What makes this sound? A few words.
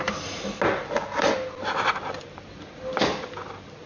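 cable handling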